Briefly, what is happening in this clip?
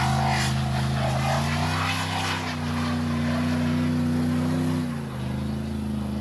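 Chevy K1500 pickup's engine revving up and down again and again as the truck spins its tires in the snow.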